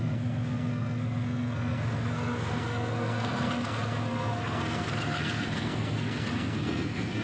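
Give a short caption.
Diesel locomotive hauling a container freight train past at close range: a steady low engine drone.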